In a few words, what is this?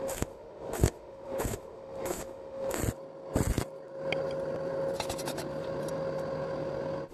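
welding arc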